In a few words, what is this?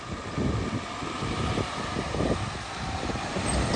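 truck engine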